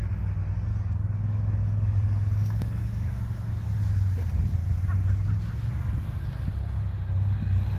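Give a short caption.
ATV engines running at low revs, a steady low hum with little change in pitch.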